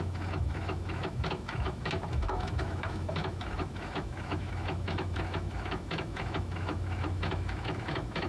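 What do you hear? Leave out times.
Sony three-head cassette deck ticking rapidly and unevenly from its tape transport, over a low steady hum. The ticking is the fault the deck is showing.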